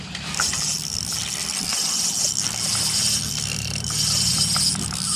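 Fishing reel working against a hooked fish: a steady high, grainy whir begins about half a second in, with a few sharp ticks. It fits the reel being cranked while its drag gives line, a drag the angler finds set too loose.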